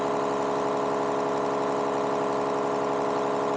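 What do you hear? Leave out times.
Diesel injection pump test bench driving an inline injection pump at about 700 RPM, running with a steady mechanical hum of many even tones.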